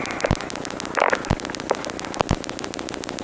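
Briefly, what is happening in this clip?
Electrical static on the race truck's helmet intercom and radio line, with the engine dead.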